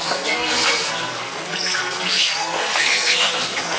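A troop of macaques squealing and chirping, many short high squeaks overlapping and sliding up and down in pitch.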